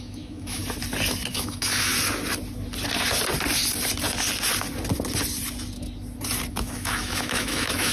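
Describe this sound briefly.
Paper pages of a handmade junk journal being turned and handled: soft rustling and light crinkling in several short bouts.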